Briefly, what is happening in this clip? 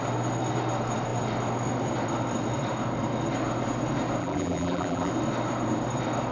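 Steady machine noise: a constant low hum with a thin high whine over a noisy rush, unchanging throughout.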